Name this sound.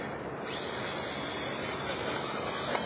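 RC truck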